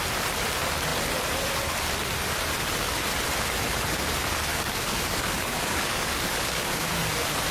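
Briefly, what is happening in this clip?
Steady rain hissing and splashing on wet street pavement.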